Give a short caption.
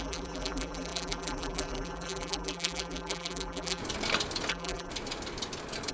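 Bicycle riding along, heard from the bike's camera: a continuous run of rapid small ticks and rattles.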